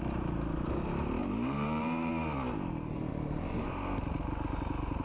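2017 Honda CRF450R's single-cylinder four-stroke engine under way: the revs rise and fall once about two seconds in as the throttle is opened and closed, then it runs at lower revs with an even, rapid pulse.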